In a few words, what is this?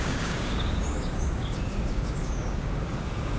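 waves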